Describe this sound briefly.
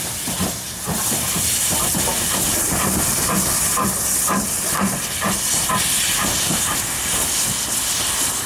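BR Standard 4 Class 2-6-4 tank steam locomotive chuffing.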